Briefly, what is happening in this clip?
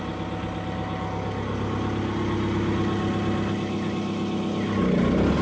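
Volvo MW500 cold planer's diesel engine running.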